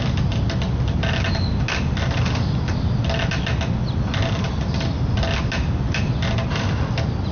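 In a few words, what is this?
suspension straps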